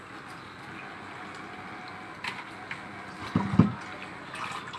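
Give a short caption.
Water splashing and sloshing as hands swish and lift thin-sliced potatoes in a stainless steel bowl of water to rinse them, with irregular knocks against the bowl.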